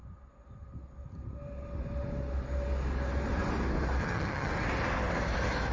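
An East Midlands Railway Class 222 Meridian diesel train approaches and passes the platform at speed. It builds from a low rumble to a loud rush of wheels and air that peaks about four seconds in. A single steady tone sounds for about two seconds as it nears.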